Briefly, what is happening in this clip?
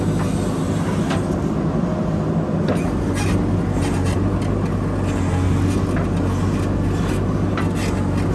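Diesel engine of a JCB 3DX backhoe loader running steadily while working, with scattered clanks and knocks throughout.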